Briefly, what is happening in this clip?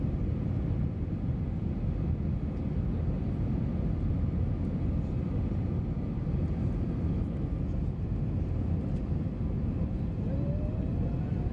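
Steady jet engine and airflow noise heard from inside an airliner cabin, a dense low drone with a hiss above it, during the climb after takeoff.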